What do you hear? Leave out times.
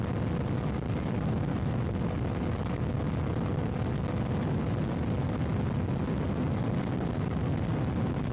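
Honda CB400 motorcycle cruising at steady highway speed: a constant engine drone under heavy wind and road rush.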